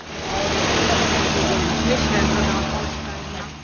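Old camper van driving slowly past, its engine and tyres growing louder over the first second and fading away towards the end.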